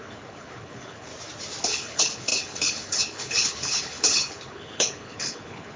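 Cutlery clinking and scraping against a plate or bowl during a meal: a quick run of about ten short, sharp clicks starting about one and a half seconds in and stopping a few seconds later.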